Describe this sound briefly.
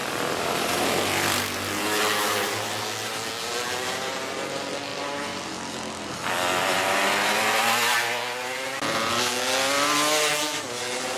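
Classic racing motorcycles accelerating and passing one after another through a street-circuit corner, their engines revving up and down in repeated rising and falling sweeps.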